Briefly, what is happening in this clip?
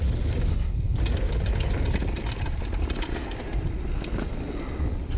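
Downhill mountain bike running down a dirt and gravel trail: tyres rolling over the ground with many small rattles and clicks from the bike, under a steady low wind rumble on the microphone.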